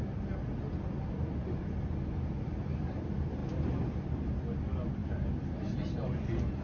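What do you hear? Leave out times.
Steady low rumble of an electric passenger train running along the line, heard from inside the carriage, with indistinct voices in the background.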